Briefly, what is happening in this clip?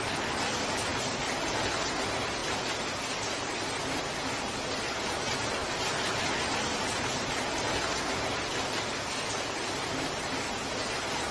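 Torrential downpour: heavy rain falling steadily, an even, dense hiss of drops with no let-up.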